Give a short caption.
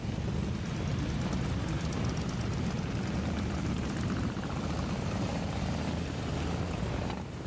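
A long column of motorcycles (sport bikes, cruisers and scooters) passing at low speed, their engines running in a continuous mixed drone.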